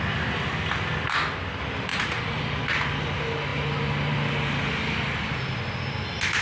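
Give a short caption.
About five sharp, scattered clicks as an inline roller skate's ankle buckle and strap are fastened and tightened on the foot, over a steady low background hum.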